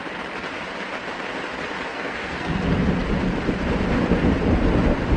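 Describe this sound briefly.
Steady heavy rain.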